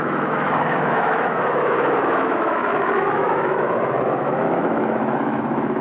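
Single-engine biplane's piston engine running hard as the plane flies low and close past, its note bending in pitch as it passes.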